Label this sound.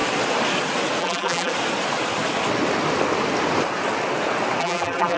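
stream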